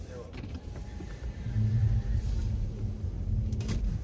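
Car running and rolling slowly forward over packed snow, heard from inside the cabin, with a low hum that grows louder about two seconds in.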